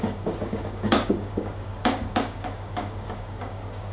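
A cat scrabbling and pouncing in a cardboard box: a thump at the start, then a run of sharp knocks and scuffs, the loudest about a second in and a pair about two seconds in.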